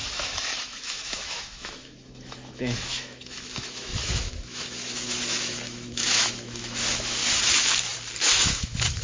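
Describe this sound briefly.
Dry leaves crackling and rustling underfoot on a steep slope. A dirt bike engine idles faintly and steadily underneath.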